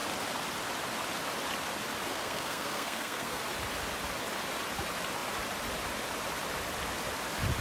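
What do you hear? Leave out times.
Two-tier waterfall, about 7 m high, pouring steadily into its pool: a constant rush of falling water.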